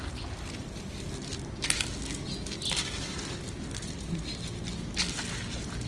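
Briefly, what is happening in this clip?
Sticky rice and beans being stirred with a plastic paddle in a stainless steel colander: irregular rustling and small clicks of the grains and the paddle against the metal mesh.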